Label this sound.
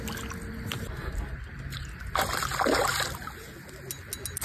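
fish splash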